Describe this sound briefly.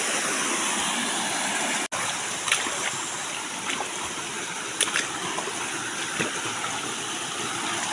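Shallow rocky stream flowing and babbling steadily over stones, with a few short knocks now and then.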